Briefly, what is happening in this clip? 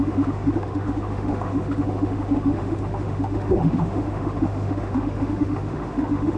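Fish-tank water ambience: a steady low hum under continuous bubbling and gurgling water.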